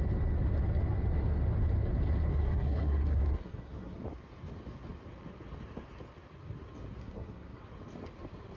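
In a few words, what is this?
bus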